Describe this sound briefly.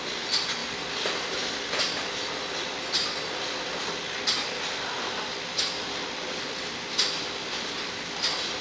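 Rotary cap-orienting (cap-flipping) machine running, metal bottle caps rattling steadily in its stainless-steel bowl as they are fed out in a line.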